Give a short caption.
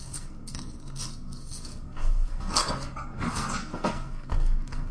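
Hands opening a hockey card box and handling the packs and cards inside: scattered clicks, taps and rustles of cardboard and wrappers, with some tearing, over a steady low hum.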